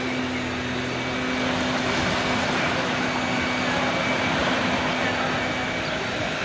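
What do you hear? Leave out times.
A distant engine drones steadily over small waves washing on a sand beach and faint voices of swimmers.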